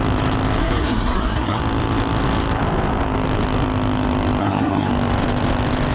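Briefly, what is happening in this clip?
Racing kart's single-cylinder engine running hard at high revs around a dirt oval.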